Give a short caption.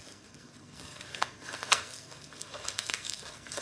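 Packaging wrap crinkling, rustling and tearing as a wrapped item is pulled open by hand, in irregular crackly bursts.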